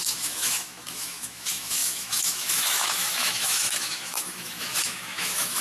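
Dry leaf litter rustling and crackling in short irregular bursts as the macaques shift about, with one sharp click about four seconds in.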